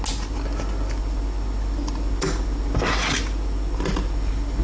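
Trading cards in hard plastic holders being handled and set down: a few light, separate clicks and taps, with a short cluster of them about three seconds in.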